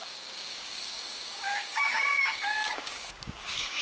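A rooster crowing once, about two seconds in: a single call with a rising start, a held middle and a falling end, over a faint steady hiss.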